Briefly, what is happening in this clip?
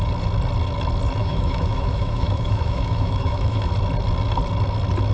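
Steady road rumble and wind buffeting picked up by a bike-mounted action camera as the bicycle climbs, with a faint constant hum running under it.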